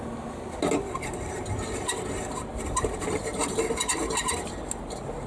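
A glass high-pressure sodium lamp bulb being screwed into a streetlight's E40 lamp socket. A louder knock comes about a second in, then a run of small clicks and clinks as the bulb's screw base turns in the socket.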